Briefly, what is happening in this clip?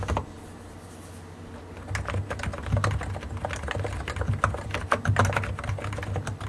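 Typing on a computer keyboard: runs of rapid key clicks broken by short pauses.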